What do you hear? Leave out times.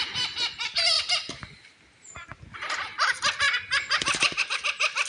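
Magellanic woodpeckers giving fast, chattering high-pitched calls in two bouts.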